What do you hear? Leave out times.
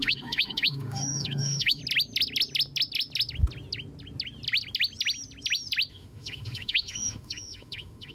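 Bar-winged prinia (ciblek) singing vigorously.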